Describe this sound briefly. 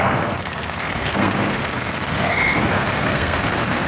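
A large flock of racing pigeons taking off from a transport trailer, their many wings beating in a dense, rain-like whirr.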